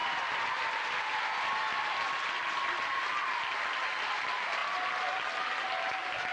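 Basketball crowd applauding steadily, with voices calling out over the clapping.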